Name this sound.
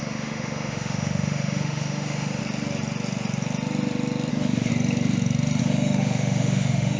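lawn mower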